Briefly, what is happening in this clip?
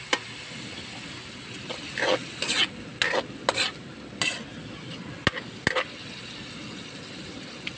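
Chopped chicken breast frying in olive oil in a metal wok: a steady sizzle that slowly eases.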